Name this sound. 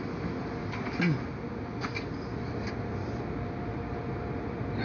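press brake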